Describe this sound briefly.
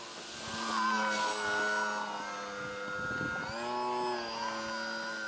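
Grayson Hobby GH2217-09 brushless motor spinning a 10x5 propeller on a foam-board RC plane in flight, its pitch rising and falling as the throttle is worked.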